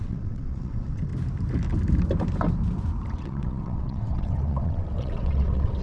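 Water and wind rumbling around a fishing kayak while a hooked fish is fought on a bent rod, with scattered small clicks and knocks and a couple of brief squeaks about one and a half to two and a half seconds in.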